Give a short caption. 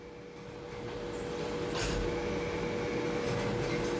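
CNC machining centre drilling a metal flange under flood coolant.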